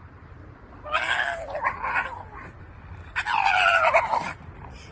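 A dog howling: two drawn-out howls of about a second each, both sliding down in pitch, the second coming about two seconds after the first.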